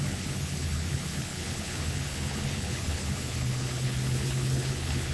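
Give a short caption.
Diced ash gourd and green chillies frying in a kadai on a gas stove: a steady sizzle, over a low steady hum.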